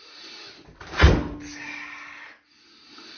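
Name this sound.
breathing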